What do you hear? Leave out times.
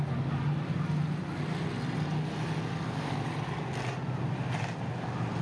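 A field of pure stock race cars circling the short track at pace speed, their engines making a steady low drone.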